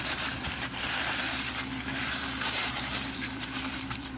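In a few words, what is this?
tissue paper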